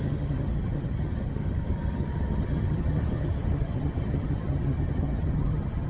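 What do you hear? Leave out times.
Empty steel coal hopper cars rolling past on the track: a steady rumble and clatter of wheels on rail.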